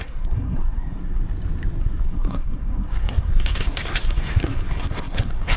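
Wind buffeting the microphone, a loud steady low rumble, with a cluster of sharp crackling clicks a little past halfway and a few more scattered, from handling the tip-up at the ice hole.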